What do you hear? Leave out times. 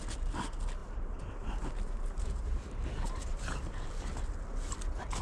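A French bulldog's breathing and small vocal noises, over irregular crunching footsteps in snow.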